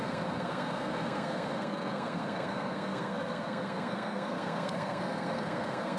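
Boeing 747-400 passenger cabin noise in flight: a steady, even roar of engines and airflow, with a faint high whine over it.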